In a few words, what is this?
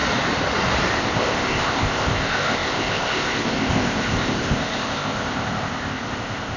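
train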